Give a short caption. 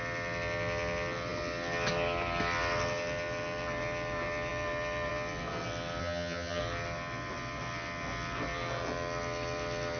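Corded electric dog clippers running steadily as they shave a matted coat down close to the skin.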